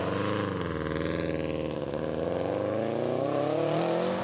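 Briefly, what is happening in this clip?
Subaru Liberty RS Turbo's turbocharged flat-four engine driven hard past the roadside. Its pitch climbs and drops again and again through acceleration and gear changes as the car comes by on several passes.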